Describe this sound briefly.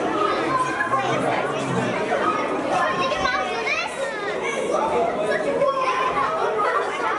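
Many children's voices chattering at once as a group walks along a hallway, with some echo of the hall.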